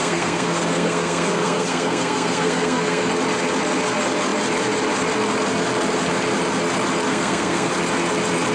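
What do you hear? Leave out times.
EPE foam fruit net extrusion line running: its electric drive motors and extruder make a steady machine hum, with a few held tones over a broad hiss.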